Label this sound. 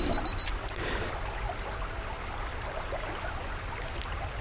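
camera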